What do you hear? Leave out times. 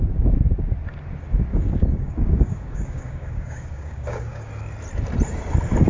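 Gusty wind buffeting and rumble on the microphone as it moves fast over the dirt track. A thin high whine from a radio-controlled 4x4 truck's motor comes and goes several times.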